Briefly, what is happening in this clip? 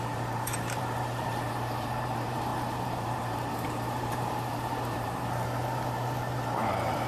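Steady low mechanical hum.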